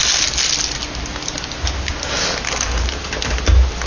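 Scattered light clicks and taps of hands handling things at a desk, with one sharp knock about three and a half seconds in.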